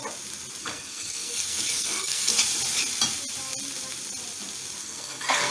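Onions, garlic and green chillies sizzling in hot oil in a metal kadai while a metal spatula stirs and scrapes freshly added chilli powder and turmeric through them. A louder rush of sizzle and scraping comes near the end.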